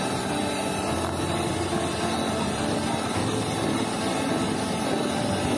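Electric hand mixer running steadily, its twin beaters whipping a thick cream mixture in a stainless steel bowl.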